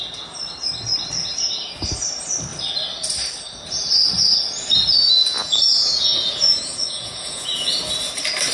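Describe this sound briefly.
Many small birds chirping and calling in quick, overlapping bursts, played from a bird video for cats through an Echo Show smart display's speaker.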